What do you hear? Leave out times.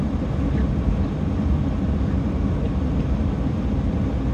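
Truck engine idling, a steady low rumble heard from inside the cab.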